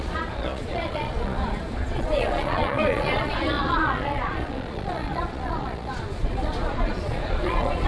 南崁菜市場, Luzhu Dist. - Walking in the traditional market
Walking in the traditional market, traffic sound
Taoyuan City, Taiwan, 27 July 2017, 08:18